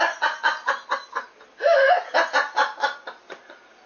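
A woman laughing hard in rapid, breathy bursts, two bouts of laughter with a short break about one and a half seconds in, dying away near the end.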